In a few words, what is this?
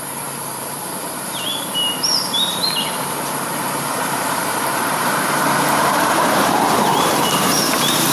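songbird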